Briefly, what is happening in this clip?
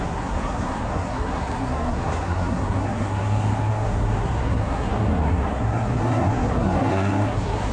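City street ambience of passing traffic.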